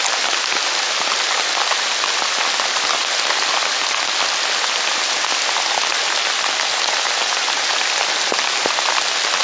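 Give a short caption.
Steady rain falling.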